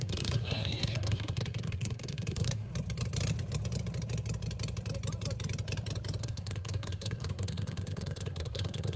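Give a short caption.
Harley-Davidson V-twin engine running, with the throttle opened into a few swells of revving.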